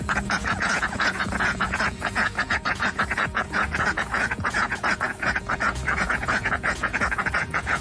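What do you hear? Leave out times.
Several domestic ducks quacking rapidly and without a break, an excited chatter of many overlapping short quacks. It is the begging noise of ducks expecting food as a bowl is held over them.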